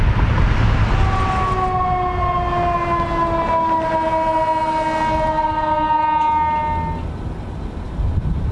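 Ambulance siren sounding one long tone that slowly falls in pitch for about six seconds, then stops, over the low rumble of city street traffic.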